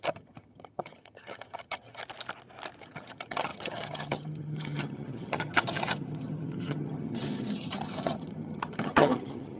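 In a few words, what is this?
plastic wrapper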